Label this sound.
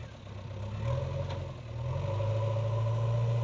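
backhoe loader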